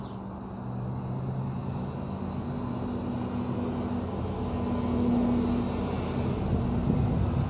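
2006 Range Rover Sport Supercharged's supercharged V8 running with the number 7 exhaust resonator removed, a steady low engine hum growing louder as the vehicle approaches, swelling about four and a half seconds in.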